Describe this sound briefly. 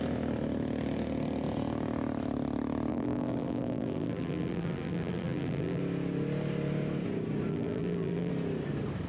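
Side-by-side UTV engine running under way, heard from on board, its pitch wavering with the throttle, with a few knocks from the rough trail.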